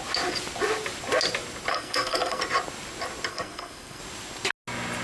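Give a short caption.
Light metallic clicks and clatter as a 3/8-inch drill bit is fitted in the lathe's tailstock drill chuck.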